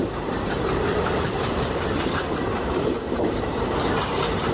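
Passenger train coach running along a station platform, heard from the open doorway: steady wheel-and-rail rumble with irregular clicks and clacks from the wheels over the track.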